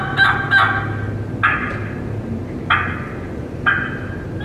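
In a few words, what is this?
turkey call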